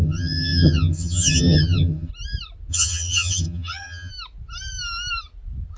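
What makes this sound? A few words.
grey fox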